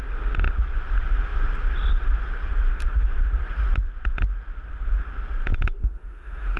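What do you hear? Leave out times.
Downhill mountain bike ridden fast over a dry dirt trail, heard from a helmet-mounted camera. Wind buffets the microphone and tyres roll on dirt, with a constant rattle of sharp clicks and knocks from the bike and chain over the bumps.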